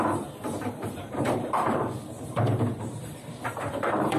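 Table football match: sharp plastic knocks as the ball is struck by the figures and the players rattle the rods. There are several knocks spread out, with the loudest pair near the end.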